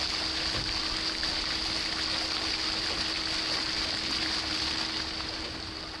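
Splash-pad water running and spraying: a steady rushing hiss, strongest in the high range, that starts abruptly and eases off gradually over the last couple of seconds, with a steady hum underneath.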